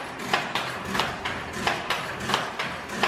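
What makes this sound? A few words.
loom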